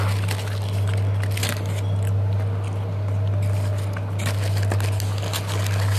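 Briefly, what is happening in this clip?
Close-up chewing of a crispy fried chicken tender, with small crunches and crinkles scattered throughout. A steady low hum runs underneath.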